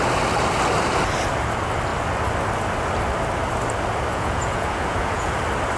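Steady outdoor background noise, a low even hiss with no distinct events; the higher part of the hiss drops away about a second in.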